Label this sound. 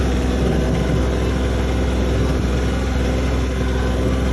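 tractor engine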